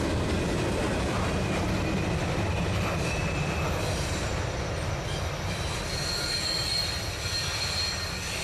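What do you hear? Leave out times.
Freight cars of a CSX mixed freight train rolling past on steel wheels.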